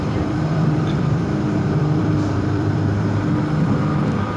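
Elevated electric railway car running along its track, heard from inside the car: a steady low drone of motor and wheels, with humming tones that fade in and out.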